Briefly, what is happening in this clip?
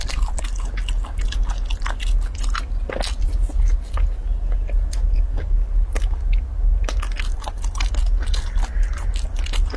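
Close-miked eating: biting into and chewing a soft bun covered in fluffy floss topping, with many small sharp mouth clicks and crackles. A steady low hum runs underneath.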